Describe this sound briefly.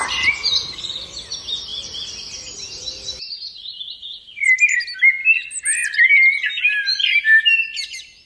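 Birds chirping and singing in several bursts of high notes over a faint hiss.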